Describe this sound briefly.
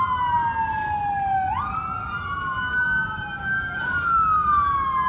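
Fire truck sirens wailing, two or more sounding out of step with each other.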